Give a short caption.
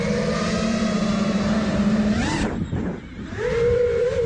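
Brushless motors and propellers of an iFlight Nazgul Evoque 5-inch FPV quadcopter buzzing in flight, heard from the drone's onboard camera. The pitch wavers with the throttle.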